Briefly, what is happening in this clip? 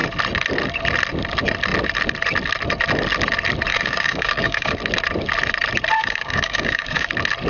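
36-inch Coker unicycle tyre rolling down a dirt and gravel trail, heard from a GoPro mounted on the unicycle: a loud, steady rushing noise full of rapid small bumps and rattles.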